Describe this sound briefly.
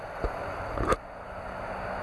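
Steady rushing outdoor noise of water and wind.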